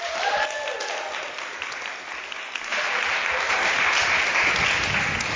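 Audience applauding in welcome, light at first and building from about two and a half seconds in.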